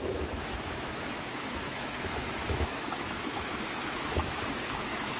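A stream flowing steadily, a continuous rush of water, with a few soft low thumps.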